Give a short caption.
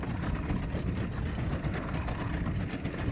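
Wind buffeting the microphone on a small open fishing boat at sea: a loud, uneven low rumble, with a few brief louder moments.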